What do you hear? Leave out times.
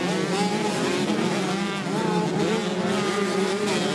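A pack of 125 cc motocross bikes racing together, many engines revving up and down at once, their wavering pitches overlapping.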